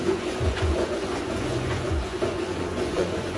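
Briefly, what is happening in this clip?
Steady mechanical hum with a few dull low thumps as a pit bull hangs and bounces on a spring pole tug toy.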